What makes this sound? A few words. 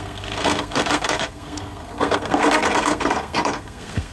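sewing machine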